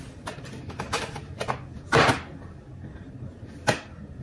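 A few sharp taps and knocks of eggs and eggshells being handled over a plastic mixing bowl, the loudest a quick double knock about two seconds in, with two more taps near the end.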